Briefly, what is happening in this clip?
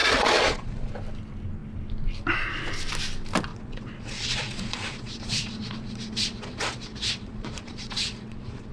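Knocks, scrapes and rustling as a drain pipe is worked loose by hand under a bus.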